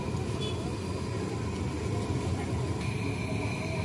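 A steady, dense low rumbling noise with no distinct events; a thin steady tone comes in about three seconds in.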